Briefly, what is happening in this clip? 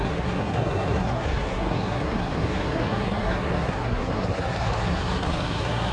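Sodi hire go-kart running at speed, heard from on board. Its motor tone drifts up and down with the driving, over steady wind noise on the microphone.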